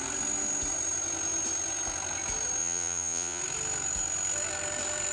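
Sakpattana SS-200 combine harvester running steadily while cutting rice, its four-cylinder turbocharged engine droning under load, with a constant high whine and a few brief knocks.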